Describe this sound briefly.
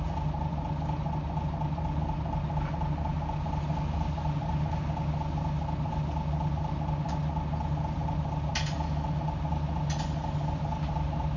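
Bus engine running steadily, heard from inside the passenger cabin: a constant low hum with a steady higher tone above it, and a few light clicks and rattles.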